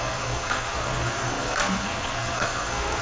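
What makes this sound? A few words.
computer mouse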